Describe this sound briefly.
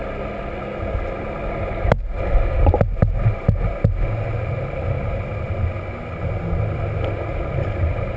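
Muffled underwater sound picked up by a camera held below the surface: a steady low rumble with a few steady tones above it, the boat's motor heard through the water.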